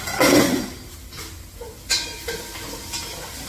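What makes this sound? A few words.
frying food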